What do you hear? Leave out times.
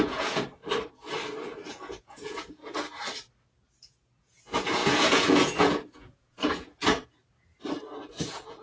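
Small metal tools clattering and being rummaged through in irregular bursts, as someone searches for a top-of-the-keyway tension wrench.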